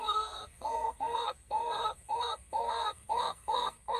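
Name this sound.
waterhen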